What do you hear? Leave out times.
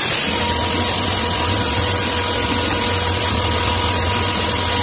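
Homemade table saw running, its circular blade ripping thin wooden strips along the fence, a steady motor hum under the louder noise of the cuts.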